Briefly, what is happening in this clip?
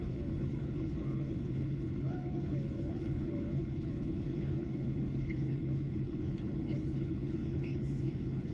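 Steady low drone of a jet airliner's cabin in flight, engine and airflow noise with an unchanging hum underneath.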